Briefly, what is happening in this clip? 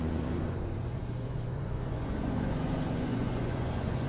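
Straight-piped CAT 6NZ (3406E) inline-six diesel in a semi truck pulling through the gears, heard from inside the cab. A high turbo whistle climbs and holds through each pull.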